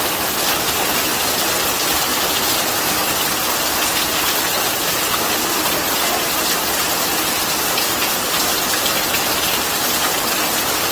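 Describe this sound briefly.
Heavy rain pouring steadily, with a few sharper drop hits now and then.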